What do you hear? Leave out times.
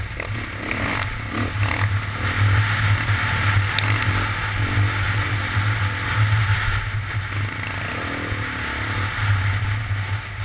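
Dirt bike engine running on a singletrack trail, with the throttle varying.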